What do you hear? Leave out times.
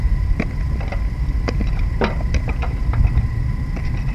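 Clam shells clicking against metal tongs and the rim of a metal basin as clams are picked out of water one at a time.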